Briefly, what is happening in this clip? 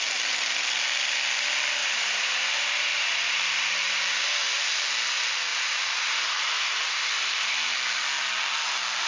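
Multi-engine modified pulling tractor's supercharged engines running at full throttle under load down the pull track, loud and steady with a wavering pitch.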